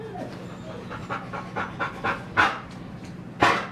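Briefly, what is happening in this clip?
Wirehaired pointing griffon puppy panting in quick, even breaths while it works a feathered wing lure.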